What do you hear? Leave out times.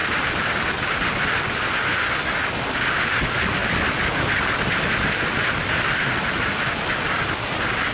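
Steady rushing wind noise of a car driving at road speed, an even hiss with no breaks or changes.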